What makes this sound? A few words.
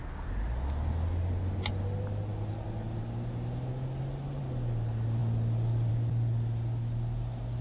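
vehicle engine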